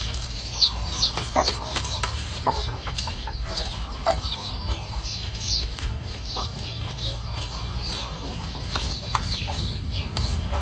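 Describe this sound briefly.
Spoons clinking and scraping on plates as people eat. Chickens cluck and small birds chirp continually in the background.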